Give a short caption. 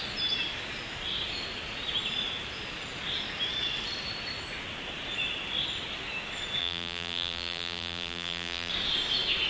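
Small forest songbirds singing in the background, many short high chirps and trills, over a steady hiss.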